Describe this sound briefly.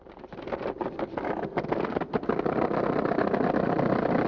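Skateboard wheels rolling over rough tarmac, a steady gritty rumble that fades up after a brief silence, with a few sharp clacks from the board.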